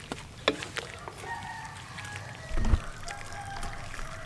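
A rooster crowing: one long call starting about one and a half seconds in. A few light utensil clinks come early, and a loud thump lands partway through the crow.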